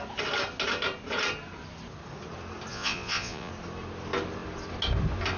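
Scattered clicks and knocks of a square wooden blank being handled and seated between the metal centres of a small wood lathe: a run of light knocks, two sharp clicks about three seconds in, and a few clicks with two dull thumps near the end.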